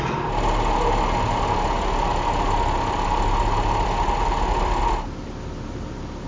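Audi car's engine and tyres running as it drives slowly through a parking garage. The sound gets louder about half a second in and cuts off suddenly near the end, leaving a quieter steady hum.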